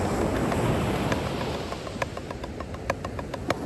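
Wooden drumsticks tapping a rubber practice pad in a quick, even run of light strokes, a paradiddle-diddle sticking (right-left-right-right-left-left, then led from the left). The strokes stand out more in the second half, over a steady low rumble of wind and surf.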